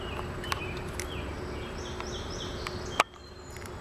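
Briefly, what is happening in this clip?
Outdoor insect ambience: a steady buzz and hum with scattered short high chirps.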